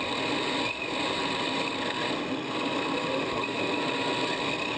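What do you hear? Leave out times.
Electric RC drift car heard from on board: its motor and drivetrain whine, the pitch rising and falling with the throttle.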